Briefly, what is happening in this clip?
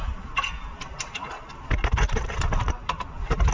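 Sharp clicks and metallic knocks of tools at work on a vehicle's suspension.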